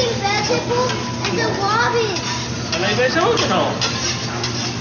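Metal teppanyaki spatulas scraping and clacking on a hot steel griddle as they chop and toss fried rice, with steady sizzling underneath.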